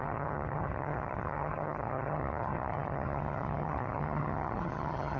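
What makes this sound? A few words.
jet aircraft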